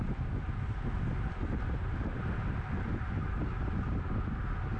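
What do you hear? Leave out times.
Steady wind rushing over the microphone of a camera on a road bike riding in a racing pack at about 22 mph.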